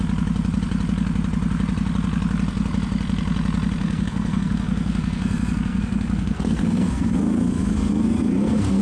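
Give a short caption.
ATV engine running steadily.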